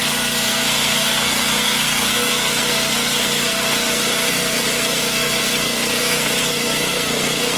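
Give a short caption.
BCS 740 two-wheel tractor's engine running steadily while it clears snow.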